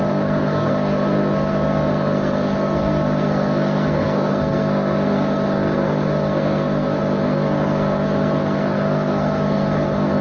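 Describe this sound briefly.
Steady electrical hum of aquarium equipment, made of several fixed tones at an even level.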